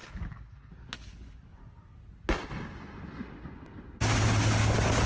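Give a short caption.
Sharp skateboard clacks.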